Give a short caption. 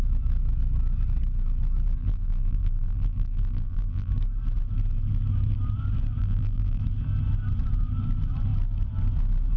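A vehicle driving steadily along a dirt road: a continuous low rumble of engine, tyres on the packed dirt surface and wind on a vehicle-mounted camera.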